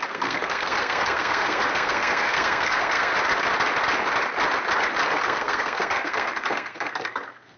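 Audience applauding: a dense round of clapping that dies away near the end.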